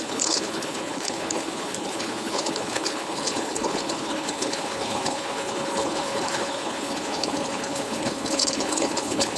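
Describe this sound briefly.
Underwater sound inside a wire crab trap: a steady hum under scattered clicks and scrapes, with small clusters of sharp ticks from crab shells and legs knocking against the trap mesh and camera as the crabs crowd over the bait.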